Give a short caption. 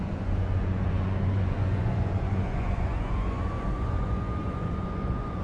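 A siren wailing slowly, falling, rising and falling again, over a traffic rumble that grows louder.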